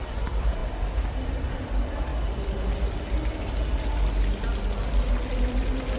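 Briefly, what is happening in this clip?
Water pouring from a street fountain's spouts into its basin, a steady splashing, with people's voices murmuring and low wind or handling rumble on the microphone.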